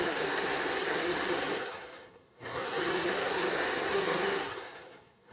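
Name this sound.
serger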